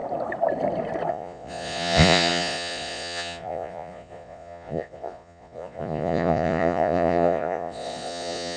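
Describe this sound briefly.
Scuba diver breathing through a regulator underwater.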